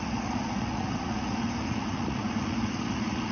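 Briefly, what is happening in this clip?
Engine of a Harvard-replica ultralight aircraft running steadily as the plane moves across a grass strip.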